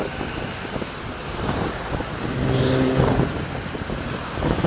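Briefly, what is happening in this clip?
Wind buffeting the microphone while riding in road traffic, over a steady rush of traffic noise.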